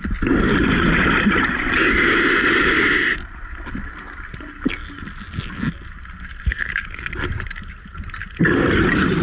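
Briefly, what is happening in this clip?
A diver breathing underwater through a scuba regulator.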